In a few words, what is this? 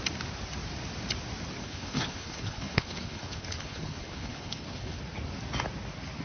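eating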